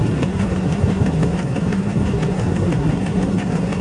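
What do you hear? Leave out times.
Running noise inside the cab of an FS E.636 electric locomotive on the move: a steady hum over an even rumble of machinery and wheels on rail, unchanged throughout.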